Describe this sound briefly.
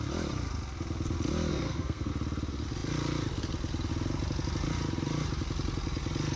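Honda CRF dirt bike's four-stroke engine revving up and down over and over as it rides a rough trail, with clatter and thuds from stones and the chassis.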